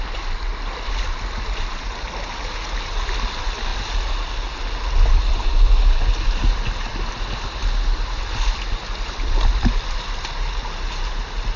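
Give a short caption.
Creek water running steadily, under a low, uneven rumble on the microphone.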